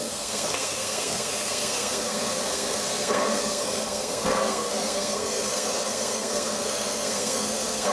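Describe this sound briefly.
Baldwin steam locomotive hissing steadily as it vents steam.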